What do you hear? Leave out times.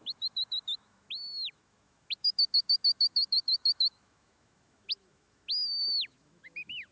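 Sheepdog handler's whistle commands to a working Border Collie driving sheep: a series of high, sharp whistled phrases, some sliding up and down in arches, some held on one note.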